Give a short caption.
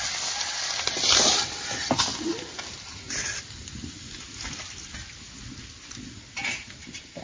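Hot oil sizzling in an iron kadai as pieces of rohu fish fry, and later sliced onion and garlic, with occasional sharp clicks and scrapes of the spatula on the pan.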